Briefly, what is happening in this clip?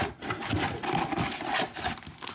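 Cardboard trading-card box being opened and its card packs handled: a run of rustles, scrapes and small taps.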